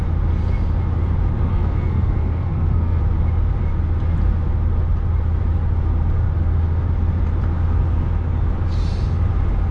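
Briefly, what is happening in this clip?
Road and engine noise inside a moving car's cabin: a steady low drone with tyre rumble.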